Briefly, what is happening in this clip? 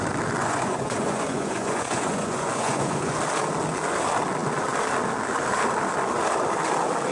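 Skateboard wheels rolling over concrete paving slabs: a steady gritty rumble, broken a few times by sharp clacks of the board.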